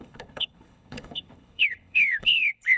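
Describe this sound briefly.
Green-winged saltator (trinca-ferro) singing: phrases of loud, descending whistled notes.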